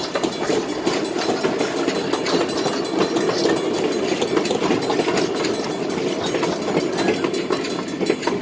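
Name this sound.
steam train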